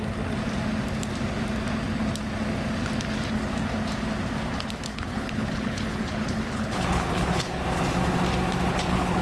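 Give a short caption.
A large fire burning and crackling.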